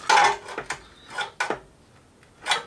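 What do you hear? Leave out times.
Hand tools working bolts between a transaxle and engine block: irregular clusters of metallic clicks and clinks, with quicker runs of ticking at times, as a wrench and socket turn the fasteners.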